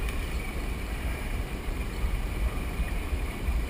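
Wind buffeting the microphone in an uneven low rumble, over a steady faint hiss of open sea.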